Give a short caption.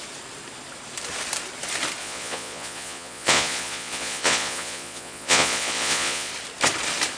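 Scattered sharp clicks and knocks with bursts of rustling, over a steady high hiss of outdoor background.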